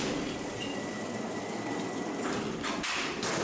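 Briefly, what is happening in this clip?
Power-operated freight elevator doors opening.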